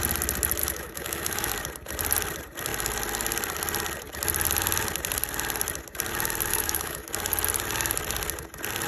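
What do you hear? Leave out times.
Quilting machine running steadily as it stitches through the quilt's layers, with frequent brief dips in level as the stitching is guided around the appliqué pieces.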